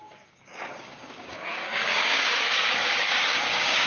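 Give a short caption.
Ground spinner firework (chakri) hissing as it spins and throws sparks.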